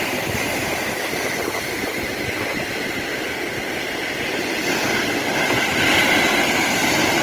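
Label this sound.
ocean waves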